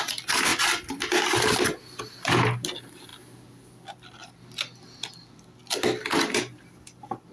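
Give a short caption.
A cardboard crayon box and its plastic tray being handled and opened: irregular rustles, scrapes and sharp clicks, with a few louder scraping bursts.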